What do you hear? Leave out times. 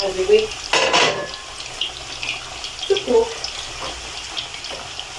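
Plantain pieces deep-frying in hot oil in a steel pan, a steady sizzle of bubbling oil, broken by several sharp clatters of kitchenware being handled.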